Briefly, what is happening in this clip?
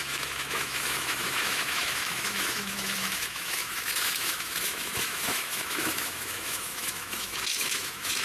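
Coleman Visor Dome 270 tent fabric rustling and crinkling as it is pulled from its carry bag and spread out by hand, with a few louder swishes.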